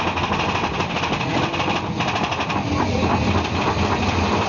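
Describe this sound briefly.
Mine-train roller coaster climbing a chain lift hill: a fast, steady mechanical clatter of the lift chain and anti-rollback ratchet under the rumbling train.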